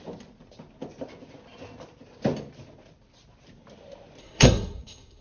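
Ambulance side compartment: a thud as the rolled Reeves stretcher goes into it, then, about four and a half seconds in, the loud bang of the metal compartment door slamming shut, with a few light knocks between.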